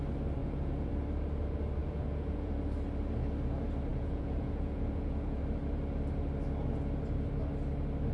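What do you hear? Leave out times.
Isuzu Citiport 18 articulated city bus heard from on board: the engine runs at a steady, even hum with no revving.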